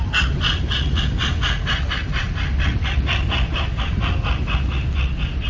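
Model steam locomotive's sound unit chuffing in a quick, even rhythm of about five hissing chuffs a second, over a low steady rumble of the running train.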